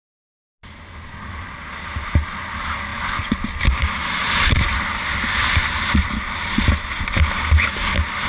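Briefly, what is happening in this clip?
Skis hissing through snow and wind rushing over a helmet camera's microphone, with frequent low thumps as the skis bounce over the snow.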